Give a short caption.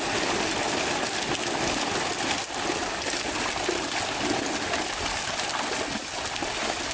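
Hundreds of netted fish thrashing in the shallows, a steady dense splashing of water as they struggle in the drawn-in seine net.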